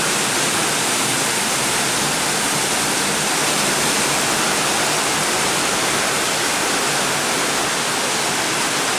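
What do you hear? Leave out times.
Heavy rain pouring steadily onto leafy trees and a paved yard covered in standing water: a dense, even hiss with no let-up.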